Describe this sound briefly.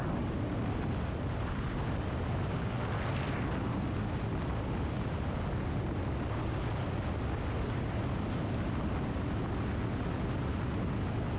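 Light aircraft's engine and propeller droning steadily on approach, heard through wind rushing over an externally mounted camera.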